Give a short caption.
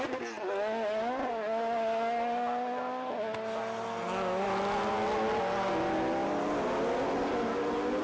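Racing saloon car engines at full throttle.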